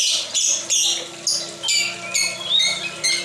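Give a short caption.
Female oriental magpie-robin (kacer koci) singing and calling without a break: a fast run of short high chirps and quick whistled sweeps.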